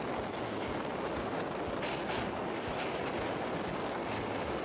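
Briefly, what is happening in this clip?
Passenger train running across a steel truss railway bridge: a steady, loud rumble of wheels on the rails and the girders.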